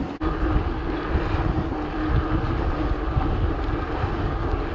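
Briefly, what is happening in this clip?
Wind buffeting the microphone of a bicycle-mounted camera and tyres rolling on a tarmac trail while the bike is ridden, heard as a steady rumble with a faint constant hum.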